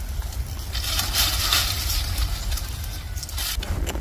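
Outdoor background noise: a steady low rumble with a soft rustling hiss between about one and two and a half seconds in, and a few faint clicks.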